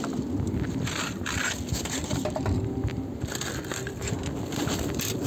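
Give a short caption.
Plastic bags and foil crinkling and tearing as they are tugged out of the dry forest floor with a litter-picker grabber, with irregular sharp crackles and snaps.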